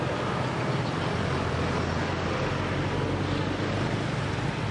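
Steady road traffic noise with the low hum of a vehicle engine running, unbroken throughout.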